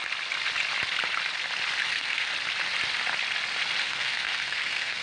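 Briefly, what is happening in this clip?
A whole moonfish frying in hot oil in a wok: a loud, steady sizzle that comes in suddenly as the fish goes into the oil.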